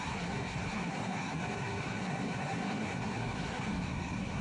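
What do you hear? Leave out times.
John Deere 7250R tractor's six-cylinder diesel engine running steadily under load while pulling a KUHN mounted plough through the soil, with wind on the microphone.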